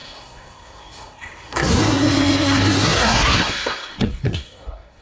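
Cinelog35 cinewhoop FPV drone's brushless motors and propellers, heard from the GoPro on board: they spin up suddenly to a loud steady whine, the pitch climbs sharply about a second and a half later as the throttle is pushed, then the sound drops away. Two sharp knocks follow.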